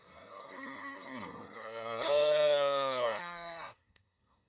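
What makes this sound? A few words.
calf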